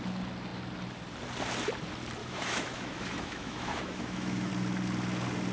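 Outboard motor running at a steady hum as the boat moves across choppy water, with water rushing along the hull and a couple of short splashes about one and a half and two and a half seconds in.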